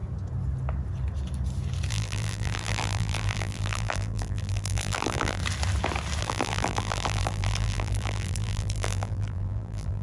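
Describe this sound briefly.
Blocks of chalk crushed and crumbled by hand, giving an irregular run of crunching and crackling as they break into powder.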